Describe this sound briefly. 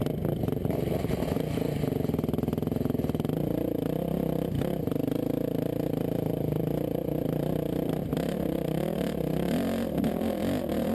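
Honda CR500 two-stroke motocross bike engine, loud and continuous, revving up and down repeatedly.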